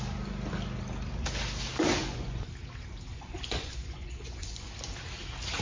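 Water dripping and splashing on a wet concrete floor, with scattered small drips and splashes and a steady low machine hum that stops a little under two and a half seconds in. One sharp loud thump about one and a half seconds in.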